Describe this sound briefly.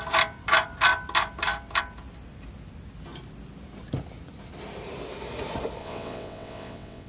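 Old engine oil from a Ford 3000 tractor draining into a plastic drain pan.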